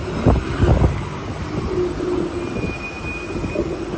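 Steady city street traffic noise, with a couple of heavy low thumps about half a second and a second in and a short high squeal near the end.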